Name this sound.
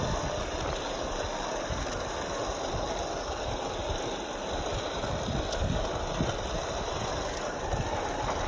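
RC truck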